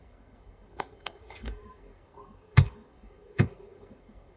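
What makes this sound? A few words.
computer keyboard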